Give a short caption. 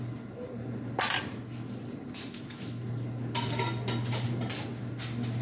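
Kitchen handling sounds.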